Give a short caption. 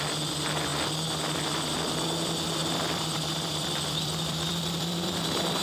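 Quadcopter's electric motors and propellers whining steadily in flight, heard from on board.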